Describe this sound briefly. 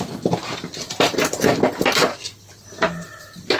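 Handling noise from work on an opened hammer drill: sharp clicks, taps and small clatters of tools against the housing and its parts.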